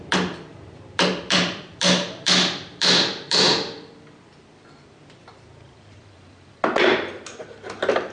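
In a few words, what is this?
hammer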